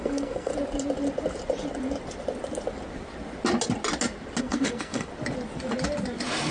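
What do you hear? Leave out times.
Metal kettle and its lid clinking and clattering as they are handled over a wood fire.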